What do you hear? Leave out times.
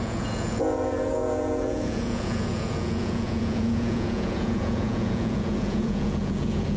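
Diesel freight train passing close by.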